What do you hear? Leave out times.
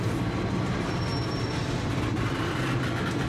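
Freight train tank cars rolling past on curved track: a steady rumble of steel wheels on rail.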